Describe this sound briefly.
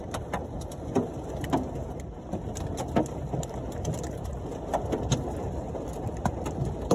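Golf-ball-size hail and heavy rain pelting a Ford Mustang, heard from inside the car.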